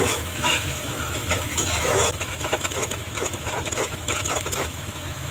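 A spatula stirring and scraping a thick onion-and-spice masala around a nonstick kadai while it fries, in faint irregular scrapes; the stirring stops about four and a half seconds in, leaving a faint sizzle.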